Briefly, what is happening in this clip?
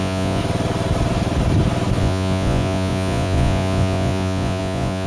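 A steady low mechanical hum like an idling engine, with a few faint low knocks.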